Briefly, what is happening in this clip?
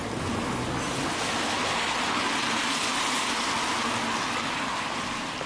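A car passing on a wet road.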